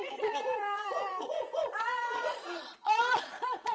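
A woman's loud, high-pitched wordless vocalizing in repeated short cries that rise and fall in pitch, with a louder burst after a brief break near the end.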